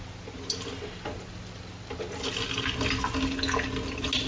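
Adlai (Job's tears) grains being rinsed in water in a rice cooker pot, stirred by hand. About two seconds in it gets louder as the cloudy rinse water is poured off into a stainless steel sink, with small clicks and splashes.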